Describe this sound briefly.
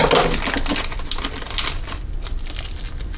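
Thin plastic packaging bags crinkling as steering-stem bearings and seals are unwrapped by hand, with small rustles and ticks.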